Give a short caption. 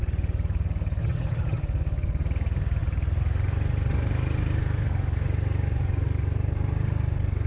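Small step-through motorbike engine running steadily as it is ridden over a rough dirt track, a constant low rumble throughout.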